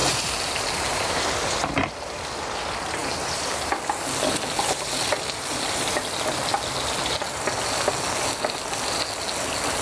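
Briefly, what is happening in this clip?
Sliced red onion frying in hot oil in a pan, sizzling steadily with many small crackles, while a spatula stirs it.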